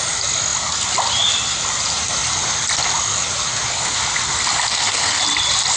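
Water trickling and splashing faintly as a wet fishing net is hauled up out of a shallow pool, with a few small splashes about five seconds in. A steady high insect drone runs underneath.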